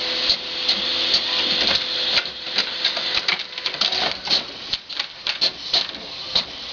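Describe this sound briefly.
Printer running a job.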